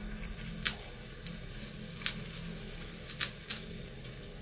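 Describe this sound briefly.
Vinegar poured from a plastic bottle into a pot over fish and vegetables, a faint trickle over a steady low hum, with a few light clicks scattered through it.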